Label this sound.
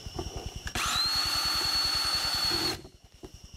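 drill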